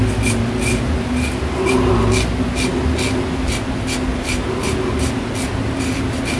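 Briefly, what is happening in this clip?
Muhle R41 double-edge safety razor with an Astra SP blade scraping through lathered stubble on the chin and jaw.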